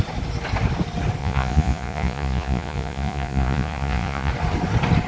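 Sumitomo SH210 hydraulic excavator's diesel engine running under load as the bucket digs in and lifts a load of dirt: a steady low rumble with a few light knocks.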